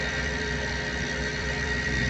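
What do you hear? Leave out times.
Steady running machinery: a low rumble with a high, steady whine over it.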